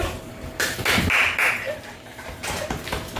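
A person's voice makes a short rising sound, followed about half a second in by several sharp, breathy hisses in quick succession.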